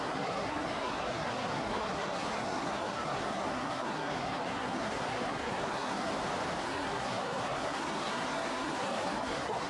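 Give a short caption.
Tsunami water surging and churning through a bay: a loud, steady, unbroken rush of turbulent water.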